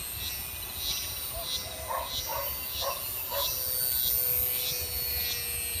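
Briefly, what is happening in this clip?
E-flite micro P-40 Warhawk RC plane flying overhead.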